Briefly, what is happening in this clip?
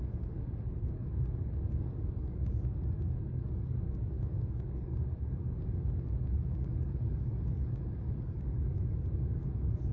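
Steady low road rumble of a car being driven, heard from inside the cabin.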